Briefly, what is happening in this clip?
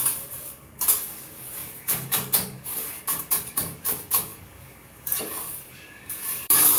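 Pointed steel mason's trowel working wet cement mortar into wooden formwork: a string of sharp clicks and taps as the blade strikes and presses the mix.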